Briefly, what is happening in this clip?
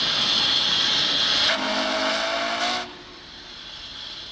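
Union Pacific No. 844, a 4-8-4 steam locomotive standing in steam, hissing steadily.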